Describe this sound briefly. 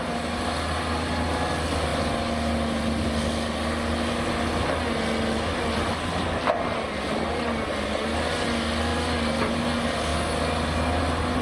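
Cat 330D crawler excavator's diesel engine running under hydraulic load while it digs and loads a tipper truck, its note rising and falling with the work. A few sharp knocks stand out over it.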